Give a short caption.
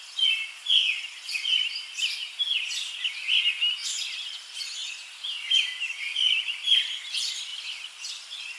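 Small birds chirping and singing outdoors, a steady run of short high chirps with no pause.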